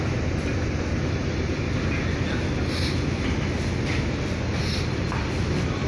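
Steady low rumble of a car ferry's diesel engines heard from on deck, with a few faint clicks over it.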